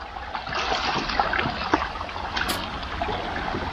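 Stream water running and splashing, with a few small splashes and knocks about a second in.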